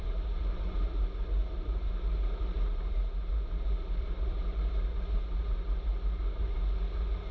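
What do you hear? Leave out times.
Stromer ST2-S electric bike riding steadily along a paved highway, heard from a handlebar-mounted camera: a heavy, even rumble of wind on the microphone with a steady hum and road noise beneath.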